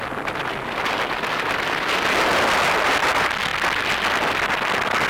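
Strong wind buffeting the microphone, swelling into a louder gust about one and a half seconds in.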